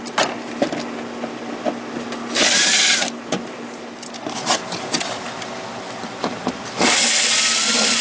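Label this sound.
cordless drill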